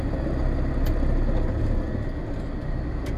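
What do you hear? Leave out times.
John Deere 7800 tractor's six-cylinder turbodiesel engine running continuously, heard from inside the cab.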